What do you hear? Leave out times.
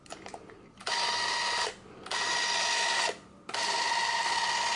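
Braun Nizo 561 Macro Super 8 camera's electric drive motor running with a steady whine. It is switched on and off repeatedly.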